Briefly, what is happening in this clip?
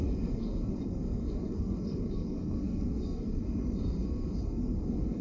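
Steady low rumble throughout.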